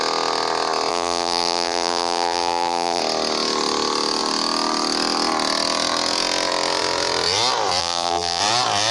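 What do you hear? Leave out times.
Two-stroke Falcon chainsaw running at high revs while cutting a felled teak log.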